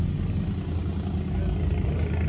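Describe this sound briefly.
Cars driving slowly past one after another, engines and exhausts running at low revs.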